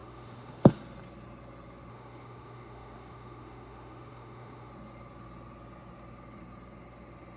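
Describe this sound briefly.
Rheem Califone 8030T reel-to-reel tape recorder running with no recording yet coming through: a steady hum and hiss from the transport and amplifier.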